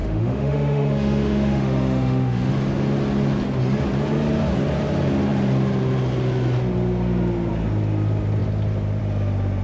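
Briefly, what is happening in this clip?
Engine of a small self-propelled bedding spreader running under load as it drives along the stall alleys spreading bedding, its pitch dipping and recovering a few times.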